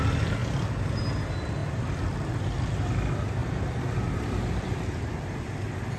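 Steady mechanical rumble of a converted drill press driving a paddle that stirs peanuts in a large wok, with the peanuts rattling and churning against the pan.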